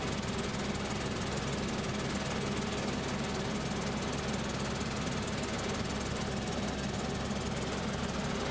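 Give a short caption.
Bell helicopter in flight: the steady drone of its engine and main rotor, with a thin steady whine above it.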